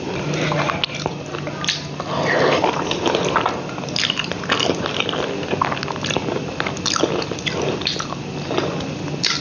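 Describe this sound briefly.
Close-miked chewing and biting of rice and chicken curry, with many short wet smacks and clicks from the mouth, and fingers squishing rice and curry together on the plate. A faint steady low hum runs underneath.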